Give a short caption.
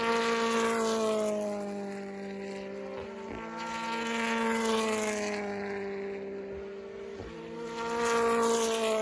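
Several BTCC touring cars with 2.0-litre turbocharged four-cylinder engines pass one after another at racing speed. Each engine note rises and falls as a car goes by.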